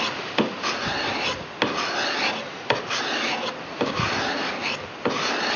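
Steel card scraper, cut from an old handsaw blade, scraping a sapele board in repeated push strokes of about one a second, each a dry rasping scrape. The sharpened, burred edge is rolling up fine shavings rather than dust, the sign of a sharp scraper.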